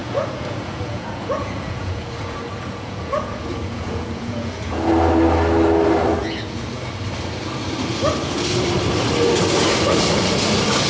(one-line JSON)
{"title": "Lisbon, Rua do Salvador - in front of cafe do electrico", "date": "2013-09-26 15:58:00", "description": "coming from a back street near cafe do electrico. dog barking, pet birds on balconies, old trams passing by. owner of the cafe, standing in front door talking to somebody inside of the place.", "latitude": "38.71", "longitude": "-9.13", "altitude": "60", "timezone": "Europe/Lisbon"}